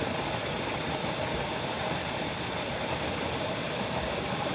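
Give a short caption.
Mountain stream rushing and splashing steadily over boulders in small cascades.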